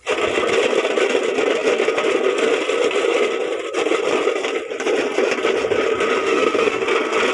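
A square metal tin rattled hard and without pause, a loud continuous metallic clatter starting a moment in: a bird scarer, made to drive munias off ripening rice.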